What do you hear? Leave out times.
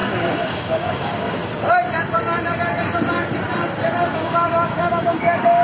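Busy street sound: people talking over a steady din of traffic and engines.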